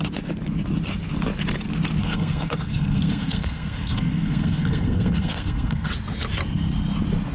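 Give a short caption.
Walk-behind mower's Honda engine running steadily under load as the blade cuts wet, tall grass.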